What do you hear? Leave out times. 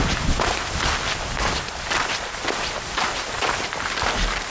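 Footsteps crunching on a rocky gravel mountain trail in a steady walking rhythm.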